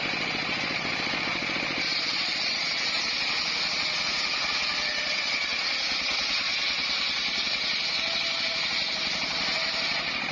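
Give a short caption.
Homemade circular sawmill running with a steady whine.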